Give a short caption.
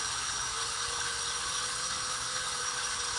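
Cordless drill boring slowly into a thick steel vehicle frame with a twist bit, its motor whining steadily. The pitch sags and recovers again and again as the bit bites under pressure.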